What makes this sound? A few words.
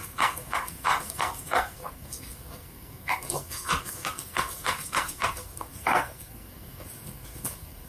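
knife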